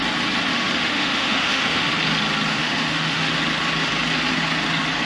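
Boatyard travel lift's engine idling, a steady drone.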